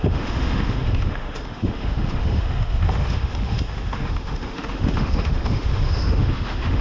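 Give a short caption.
Mountain bike rolling fast down a rocky, loose slate trail: tyres crunching over stones and the bike rattling over rocks, with wind buffeting the camera microphone.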